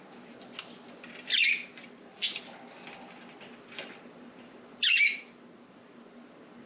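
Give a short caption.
Pet budgerigars calling: about six short, loud, high calls spread out, with faint chirps and clicks in between, over a steady low hum.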